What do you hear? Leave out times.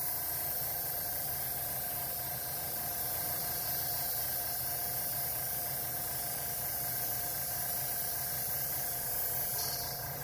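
A Master G22 airbrush spraying paint, a steady hiss of air, over the steady hum of a small airbrush compressor. Both start at the outset and hold level throughout.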